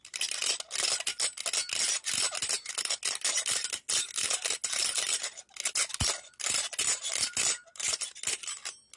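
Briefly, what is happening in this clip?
Stainless steel ice cream scoop worked close up, its thumb lever squeezed over and over so the geared blade scrapes round inside the bowl.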